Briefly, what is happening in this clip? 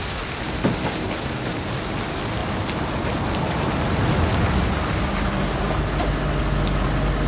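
Steady rain falling.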